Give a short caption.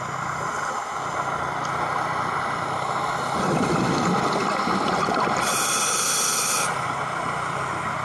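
A scuba diver breathing through a regulator underwater.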